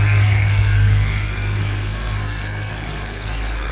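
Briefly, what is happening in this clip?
Cordless electric pet clipper buzzing steadily as it shaves a dog's belly fur, clipping the surgical site for a spay.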